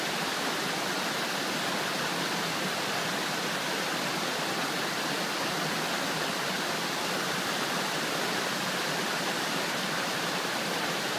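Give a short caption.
Rocky mountain stream running over boulders in small cascades: a steady, even rush of water.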